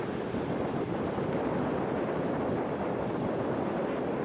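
Steady rushing of waves breaking on a sandy beach, mixed with wind buffeting the microphone.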